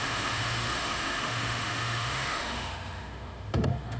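Heat gun blowing steadily while shrinking glue-lined heat-shrink ring terminals, then switched off about three-quarters through, its blowing fading away. A single sharp knock follows just after and is the loudest sound.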